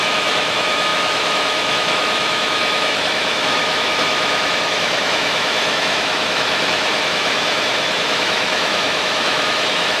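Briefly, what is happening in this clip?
Fire engines running steadily: a loud, even engine drone with a constant whine on top.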